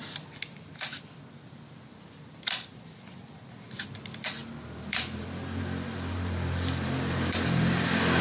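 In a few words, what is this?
camera shutter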